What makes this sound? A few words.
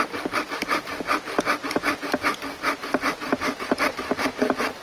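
bow saw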